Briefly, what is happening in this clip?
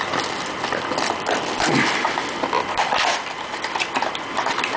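Foil wrapper of a Topps Museum Collection baseball card pack crinkling and tearing as it is opened, with the cards inside clicking and sliding.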